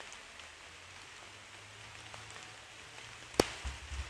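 Rain falling steadily as an even hiss on wet ground and foliage. A single sharp click comes a little under three and a half seconds in, followed by a few low bumps.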